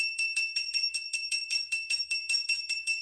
Sound effects > Other
Glass applause 3
Tascam, indoor, wine-glass, XY, solo-crowd, NT5, individual, glass, Rode, stemware, applause, FR-AV2, person, single, clinging